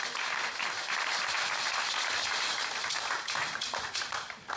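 Congregation applauding: dense clapping that thins out near the end to a few separate claps.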